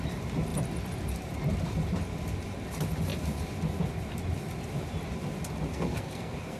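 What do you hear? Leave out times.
Limited express electric train heard from inside the carriage: a steady low rumble of running on the rails, with scattered sharp clicks at uneven intervals.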